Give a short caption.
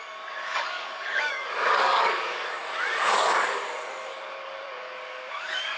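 Cars passing on the street by a road underpass: several short swells of noise over a steady background hum.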